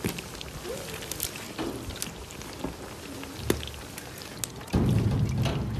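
Pakoras deep-frying in hot oil in a steel karahi over a wood fire: a steady sizzle with scattered sharp pops and crackles. A low rumble joins about five seconds in.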